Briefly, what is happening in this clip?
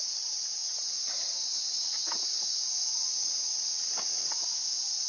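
Steady high-pitched insect chorus from the surrounding forest, with scattered faint clicks and snaps of small movements on the ground.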